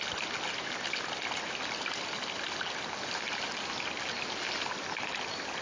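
A thin jet of water spraying up out of the lawn: a steady hiss of running water with small scattered splashes as it lands.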